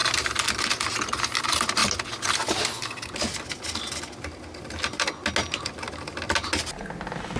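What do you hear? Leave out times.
Irregular small clicks, taps and rattles of hands handling electrical wires and cable inside a control-box enclosure.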